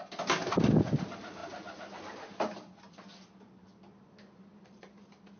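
Racing pigeon's wings flapping in a loud, fluttering burst of about two seconds as it flies off a perch in the loft, followed by a few faint scuffs.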